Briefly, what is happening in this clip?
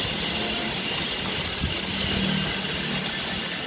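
A low, steady engine-like hum that fades in and out, over a rumbling background.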